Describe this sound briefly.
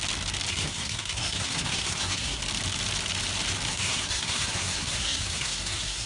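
Hail drumming hard on a car's roof and windscreen in a dense, steady clatter, heard from inside the cabin of the moving car, with the car's low rumble underneath.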